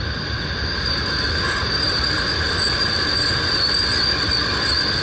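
A steady, shrill insect chorus over background hiss, with two high pitches held throughout and growing a little louder after the first second.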